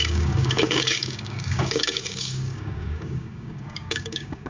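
Whole dried red chillies, cumin seeds and garlic cloves poured into a grinder jar, a quick pattering of small clicks and rattles against the jar for about three seconds, then a few separate clicks near the end.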